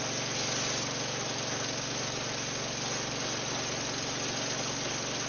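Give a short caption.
A 1985 Wood-Mizer LT-30 portable band sawmill running steadily, its engine driving the band blade through a log.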